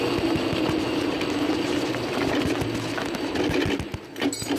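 Homemade electric go-kart running over concrete: a steady hum with scattered clicks and knocks from the wheels and frame. The noise drops off about four seconds in, followed by a few separate louder knocks.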